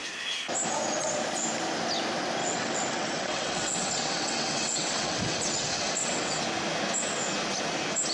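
Outdoor ambience beginning about half a second in: a steady hiss of background noise with birds chirping, short high chirps and a few quick falling calls coming every second or so.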